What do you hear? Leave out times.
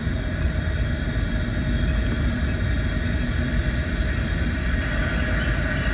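Outdoor ambience of wind rumbling on the microphone, with insects calling in a steady high drone and a regular pulsing chirp.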